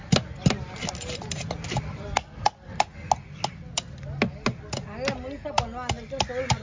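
A knife scaling a large fish on a wooden block: quick, sharp scraping strokes, about three a second, with voices in the background.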